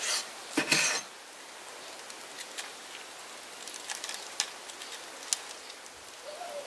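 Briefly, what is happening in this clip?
Large knife slicing through a seared steak on a wooden board.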